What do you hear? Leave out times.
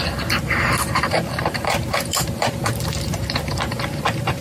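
Close-up eating sounds of a person chewing ramen porridge with egg and seaweed flakes.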